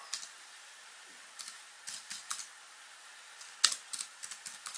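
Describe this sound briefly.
Typing on the CHUWI Ubook X tablet's detachable keyboard cover.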